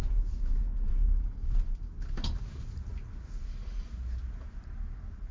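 Low rumble of tyre and road noise inside a Tesla Model Y's cabin, getting quieter as the car slows almost to a stop. A short sharp click about two and a half seconds in.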